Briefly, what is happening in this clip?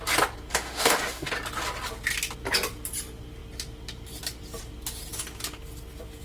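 Wet tissue rubbing and scrubbing over a rubber dog toy.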